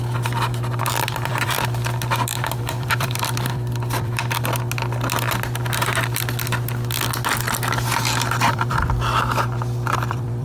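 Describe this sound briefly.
Thin clear plastic packaging of a small die-cast model airliner being handled and opened: crackling, clicking and scraping plastic.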